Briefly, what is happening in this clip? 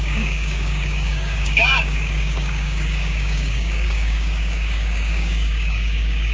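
Heavy rain pouring steadily, with a steady low machine hum running under it.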